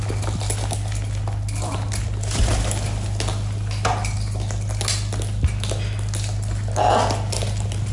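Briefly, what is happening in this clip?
Macaws and a cockatoo eating seed from a steel feeding tray: beaks tapping and scraping the metal and rattling seed in irregular small clicks, with crunching of husks. Underneath is a steady low hum.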